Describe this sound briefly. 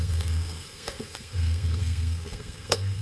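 Sliced onions sizzling in hot oil in an aluminium kadhai over a wood-fired chulha, stirred with a metal spatula that gives a few sharp scrapes and taps against the pan.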